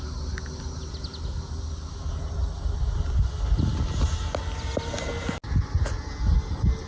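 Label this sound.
RC airplane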